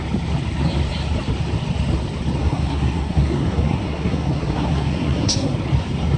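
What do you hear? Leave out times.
Steady low drone of heavy diesel engines running, as from fire apparatus at a working fire.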